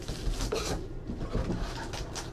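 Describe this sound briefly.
A cardboard hobby box of trading cards being opened by hand and its packs pulled out and stacked: rustling and scraping of cardboard and pack wrappers, with a few sharp knocks.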